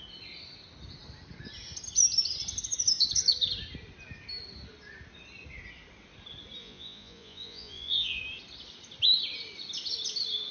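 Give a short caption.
Small clay bird whistle blown in repeated spells of quick, high warbling chirps, with short pauses between spells.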